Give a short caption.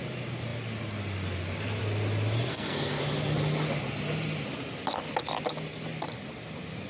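Sharp metallic clinks as hands and tools work on the compressor's cast-iron head to take it off.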